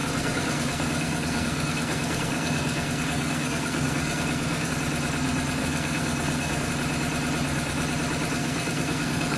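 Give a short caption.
5.5 hp Honda small engine running steadily unloaded on a feed of HHO gas and rubbing alcohol pushed in with compressed air.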